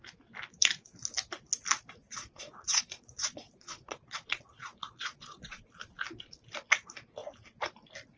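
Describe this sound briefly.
Close-miked chewing and crunching of food eaten by hand: a dense, irregular run of crisp crackles and clicks.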